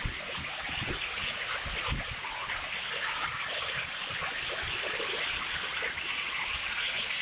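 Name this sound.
water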